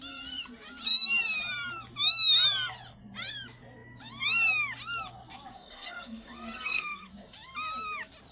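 Young kittens mewing over and over: short, high-pitched cries that rise and fall, one or two a second, the two loudest about one and two and a half seconds in.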